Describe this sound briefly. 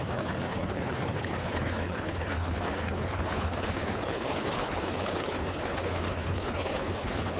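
Steady rush of wind and rain noise on a handlebar-mounted camera during a fast bicycle descent in pouring rain, with a low rumble and a few faint ticks of raindrops hitting the camera.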